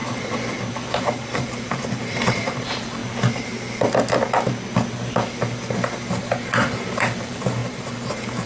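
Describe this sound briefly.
Small, irregular clicks and taps of a screwdriver working the screws of an Abu Garcia baitcasting reel and of the reel being handled, with a faint steady low hum under them.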